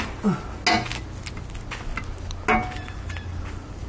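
Grease gun being pumped on a pickup's front-end grease fittings: two sharp metallic clicks with a short ring, about two seconds apart, the first the louder, with a few fainter ticks between.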